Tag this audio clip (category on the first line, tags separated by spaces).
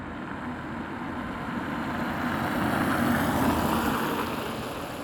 Sound effects > Vehicles
wet-road passing-by car asphalt-road studded-tires moderate-speed